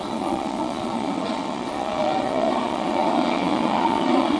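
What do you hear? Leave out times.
Steady low drone of a film soundtrack's background ambience, with a few faint held tones and no dialogue.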